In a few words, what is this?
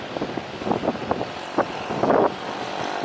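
motorcycle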